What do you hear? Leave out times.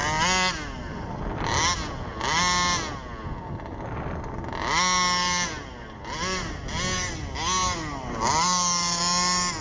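SCZ 29cc reed-valve two-stroke engine of an HPI Baja RC car revving up and down over and over as the throttle is opened and released, with long stretches held at high revs.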